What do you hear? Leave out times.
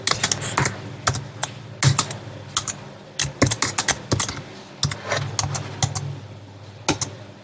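Computer keyboard typing.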